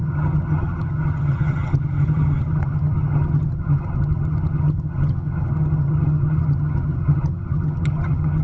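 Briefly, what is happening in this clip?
Wind rushing over the microphone of a camera mounted on a road bike moving at racing speed, a steady low rumble together with tyre noise on concrete. A few faint clicks show through it.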